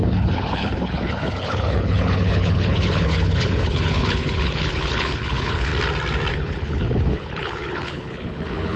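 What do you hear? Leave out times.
Twin radial piston engines of a B-25 Mitchell bomber droning loudly as it makes a low pass.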